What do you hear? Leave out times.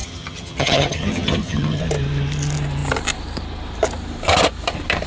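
Hands rummaging among small plastic and metal parts: scattered clicks, taps and light rattles.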